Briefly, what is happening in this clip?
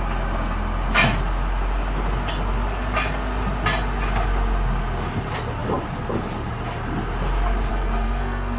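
Huina radio-controlled model excavator's electric motors running as its boom and bucket move.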